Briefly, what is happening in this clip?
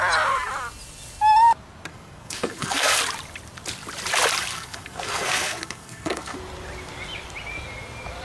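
Girls shrieking.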